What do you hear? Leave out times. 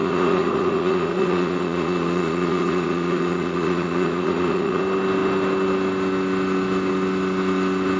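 Electric motor and propeller of an FPV aircraft, heard from on board, running steadily in flight: an even drone holding several fixed tones over a light hiss of air.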